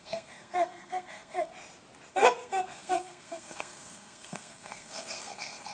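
Infant babbling: a string of short, high-pitched voiced syllables, several to the second, that give way about three and a half seconds in to softer breathy, hissy sounds.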